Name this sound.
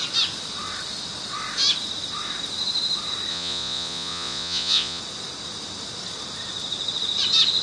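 chirps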